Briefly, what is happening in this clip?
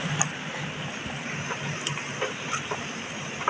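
Steady rush of a wide, fast-flowing muddy river.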